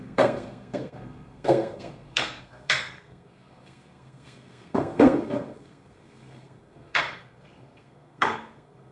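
Kitchen handling sounds: a spoon knocking and scraping, about two strokes a second, as stew is scooped from a plastic container into a frying pan. About five seconds in comes a louder clatter as the container is put down in the steel sink, followed by a couple of single knocks.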